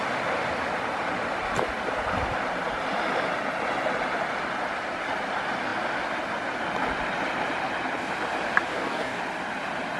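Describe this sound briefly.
The flooding Tisza river rushing past in a steady, even wash of water noise, with a few faint ticks.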